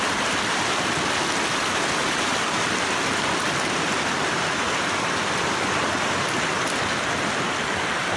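Steady rushing of water, an even hiss with no distinct splashes standing out.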